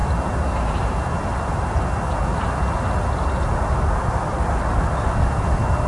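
Distant Boeing 787-9 jet engines running at taxi power: a steady rumble and hiss with a faint, unchanging high whine.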